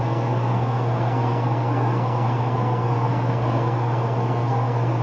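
A steady low electrical hum with a faint hiss over it, unchanging throughout.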